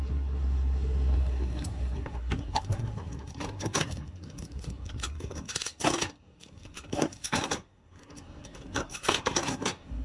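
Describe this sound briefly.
Steel C-clamps being unscrewed and pulled off a freshly glued knife handle and set down on a wooden bench.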